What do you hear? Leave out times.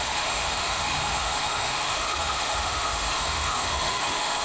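Milwaukee M18 Fuel cordless deep-cut band saw running at speed setting 3, its blade cutting through aluminum bar stock held in a vise, with a steady sound.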